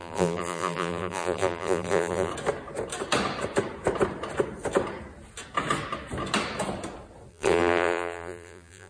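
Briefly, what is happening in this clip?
Hands and tools clinking and rattling against the metal parts of a riding mower's V-twin engine as a stuck part is worked at.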